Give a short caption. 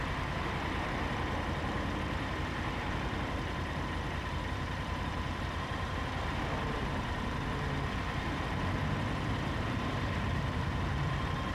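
Honda VT1300CX and Yamaha DragStar V-twin cruiser motorcycles idling together, a steady low rumble with no revving.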